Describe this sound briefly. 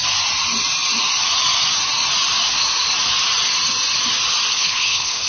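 Aerosol spray can of metal primer hissing.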